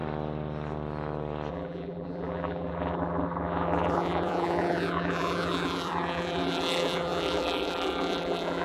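Boeing Stearman N2S-4 Kaydet biplane's radial engine and propeller running steadily in a low pass, growing louder about three and a half seconds in as the aircraft comes close.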